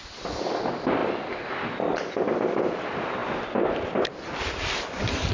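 A firework going off: a hissing whoosh as it leaves the ground, then a sharp bang about a second in and several more bangs over the next few seconds.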